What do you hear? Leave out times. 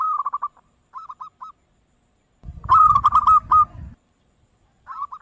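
Zebra dove (perkutut) cooing.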